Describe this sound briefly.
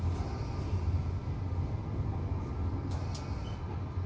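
London Underground train running inside a tunnel station, heard from inside the carriage: a steady low rumble of wheels and running gear that slowly dies away as the train slows into the platform, with a few faint clicks.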